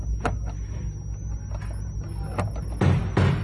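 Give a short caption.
Small clicks and plastic knocks from wiring connectors being handled and unplugged on a massage chair's control board, over a steady low hum.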